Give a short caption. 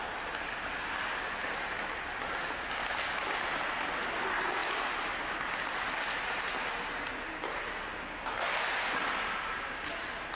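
Indoor ice hockey rink: a steady scraping hiss of skates on the ice, broken by occasional thuds of pucks, sticks or players against the boards, with voices echoing in the arena.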